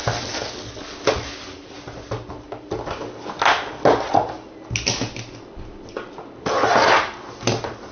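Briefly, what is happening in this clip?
A cardboard trading-card hobby box and its foil-wrapped packs handled and opened by hand: irregular crinkling and crackling of foil and plastic wrap, with sharp rustles.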